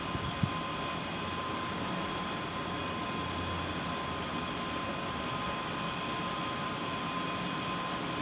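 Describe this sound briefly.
Steady outdoor city background noise.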